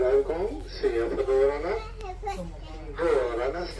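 Speech: a high-pitched voice talking in Spanish, over a steady low hum.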